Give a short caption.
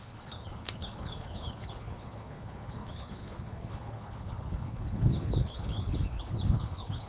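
A songbird singing two long phrases of rapid high chirps.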